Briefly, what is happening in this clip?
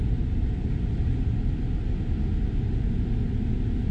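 Steady low rumble of road and engine noise inside the cabin of a car driving at highway speed.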